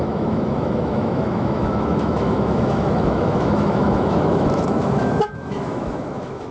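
Intercity coach buses on the road: engine and road noise with a horn tooting. The sound drops off sharply about five seconds in and then fades out.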